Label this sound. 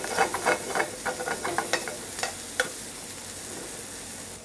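frying onions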